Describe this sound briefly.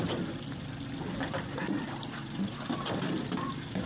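Sea water lapping and splashing against the hull of a small aluminium boat, with scattered short knocks and clicks.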